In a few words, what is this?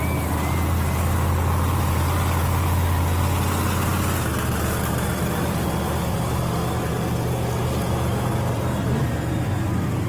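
monster truck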